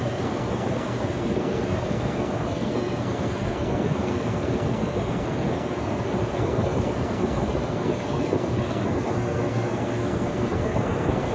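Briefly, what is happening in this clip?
Heavy diesel machinery of a Coast Guard buoy tender running steadily while its deck crane works a load, a constant hum carrying a few steady tones, with no knocks or clanks.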